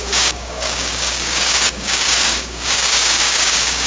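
Bursts of hiss-like static cutting in and out abruptly four or five times, over a steady low hum.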